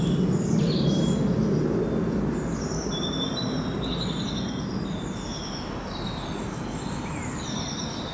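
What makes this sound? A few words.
birds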